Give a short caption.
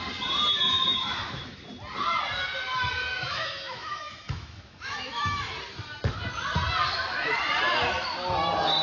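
Indoor volleyball rally: the ball struck with a few sharp thuds, amid players' calls and spectators' voices echoing around a large gym.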